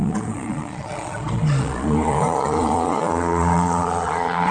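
A motor vehicle engine running close by in street traffic, growing louder about two seconds in.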